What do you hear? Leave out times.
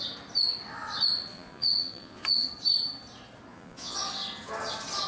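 House sparrows chirping.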